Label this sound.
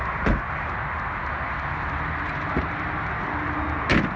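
car door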